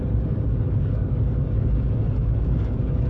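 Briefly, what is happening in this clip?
A train running steadily along the track, heard from the driver's cab as an even, low rumble.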